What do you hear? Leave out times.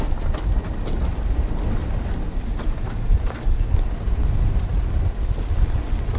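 A vehicle's cabin rumbling and rattling as it drives over a very rough dirt road, with a steady deep rumble and frequent small knocks and jolts.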